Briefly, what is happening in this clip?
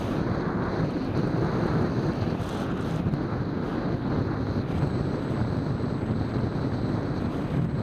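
Steady wind rush buffeting the microphone of a keychain camera mounted on a flying EasyStar 2 foam RC plane, a constant low rushing noise.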